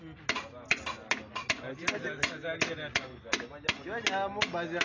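Steel tool tapping repeatedly on a piston crown seated in a diesel engine's cylinder bore: a quick, slightly irregular series of sharp metal knocks, about three or four a second.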